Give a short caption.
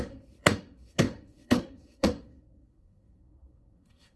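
A hammer striking a socket used as a driver, tapping a new freeze plug into the bore of a Jeep 4.0 cylinder head.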